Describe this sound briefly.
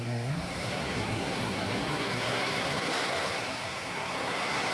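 Small waves breaking and washing up a sandy beach.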